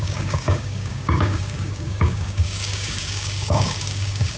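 Oat-batter patties frying in hot rapeseed oil in a pan, sizzling steadily, louder from about three seconds in as a fresh dollop of batter goes in. Metal spoons clink sharply about four times as batter is scraped off into the pan.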